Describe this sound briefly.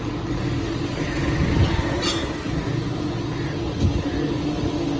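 Steady low mechanical hum and rumble, with a few sharp metallic clinks of a hand tool working against a crankshaft held in a lathe.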